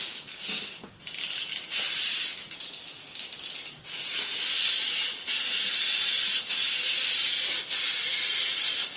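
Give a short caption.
Crinkling and rustling of a plastic wrapper as a small plastic toy figure is unwrapped and handled, in long stretches broken by short pauses.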